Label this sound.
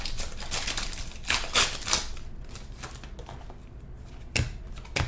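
foil wrapper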